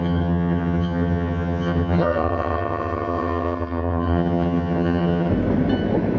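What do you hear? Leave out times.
Diesel freight locomotive's air horn sounding four blasts at a grade crossing, the last one shorter, over the steady rumble of the train rolling by. After the locomotives pass, the rumble and wheel clatter of the freight cars go on.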